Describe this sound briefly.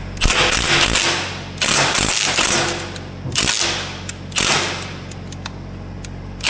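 Cordless impact driver hammering in a string of short bursts with pauses between, working a corroded quarter-inch steel bolt out of the cast aluminum head of a Kohler K-Series engine.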